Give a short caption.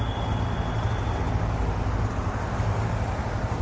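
Motorcycle engine running with a steady low rumble, under an even rush of wind noise.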